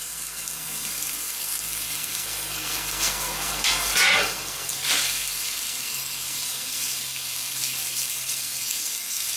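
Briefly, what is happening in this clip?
Potato pieces sizzling on a hot steel fire-plate griddle, with a steady frying hiss. Several knocks as food and stainless-steel cloches are set down on the plate.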